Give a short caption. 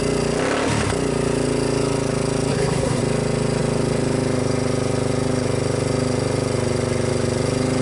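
Yamaha Warrior 350 ATV's single-cylinder four-stroke engine, with a freshly rebuilt carburetor, starting without choke and settling into a steady idle.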